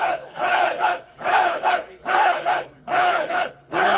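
A crowd of voices chanting a short slogan in unison, over and over in a quick, even rhythm.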